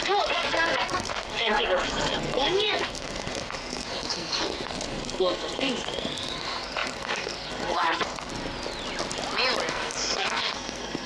I.S.T/VLF and sw radio shooting star night in Fiac
field recording of Very low frequency mix with sw radio during the perseides night, the night of shooting star.
12 August 2009, 22:00